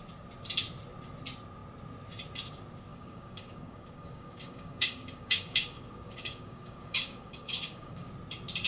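Light metallic clicks and ticks at irregular intervals as the metal crown frame of a billiard light and its small wing-nut fittings are handled and lined up, with a cluster of louder clicks about four and a half to five and a half seconds in.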